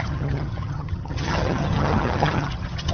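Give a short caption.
Small waves lapping and splashing close to the microphone, swelling and easing irregularly, over a steady low rumble of wind on the microphone.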